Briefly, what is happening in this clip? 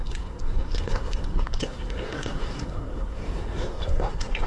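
Close-miked eating of sea snails in spicy sauce: a steady run of wet chewing and biting, with many short sharp clicks as the meat is pulled from the shells and eaten.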